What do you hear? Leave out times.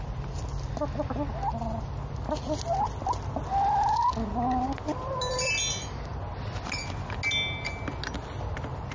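Hens clucking, with beak pecks on a toy xylophone's bars.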